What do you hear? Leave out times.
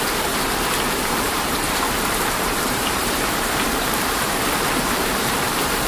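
Steady rainfall: an even, unbroken hiss with faint scattered ticks of drops.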